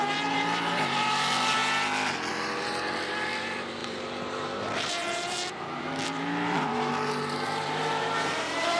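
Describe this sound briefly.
Racing car engines accelerating hard through the gears as cars pass on track.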